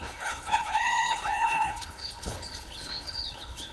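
A rooster crowing once, a single crow lasting about a second, starting a little under a second in.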